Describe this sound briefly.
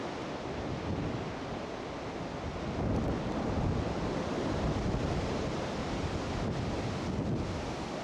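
Strong storm wind rushing through the trees in gusts, with heavy wind buffeting on the microphone.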